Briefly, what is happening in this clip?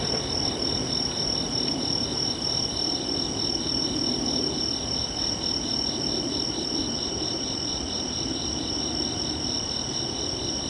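Night chorus of autumn insects: several high, steady trills layered together, one of them rapidly pulsing, over a faint low background rumble.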